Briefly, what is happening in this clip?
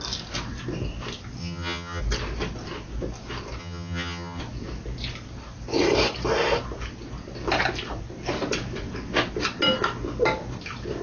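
Eating sounds over bowls of beef rib soup: chewing, with scattered light clicks of chopsticks and spoons against ceramic bowls.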